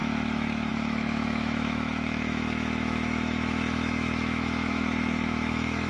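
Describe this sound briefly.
Air-cooled Sumo Rato petrol engine running steadily.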